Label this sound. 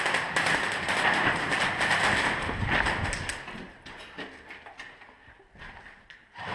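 footsteps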